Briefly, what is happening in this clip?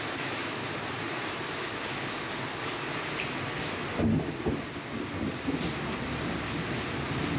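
Steady rain falling on leaves and wet ground.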